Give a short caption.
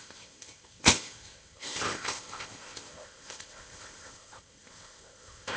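A long wooden pole being worked up into trees in dense bush.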